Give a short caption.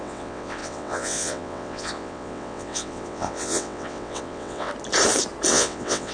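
Wet chewing and biting of sticky sauced spicy chicken, rice cakes and instant ramen noodles.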